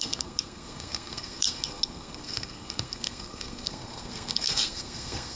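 Utility knife blade trimming a protruding tail of material at the end of a metal level-vial tube: a sparse run of light clicks and scrapes, clustered about a second and one and a half seconds in.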